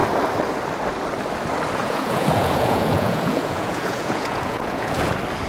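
Sea waves washing steadily over and around shoreline rocks.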